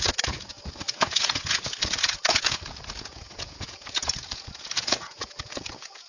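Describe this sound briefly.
Dry reed-cane ceiling matting being torn down from roof beams.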